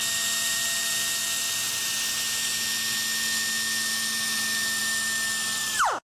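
Dynabrade 50210 air-powered 3-inch right-angle disc sander running free off the work: a steady high whine over a hiss of air. About six seconds in, the pitch falls and the sound cuts out.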